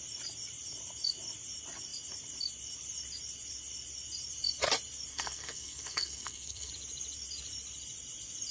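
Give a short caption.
Steady chorus of crickets and other night insects.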